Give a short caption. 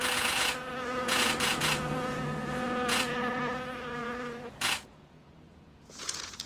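A steady buzzing drone held at one pitch.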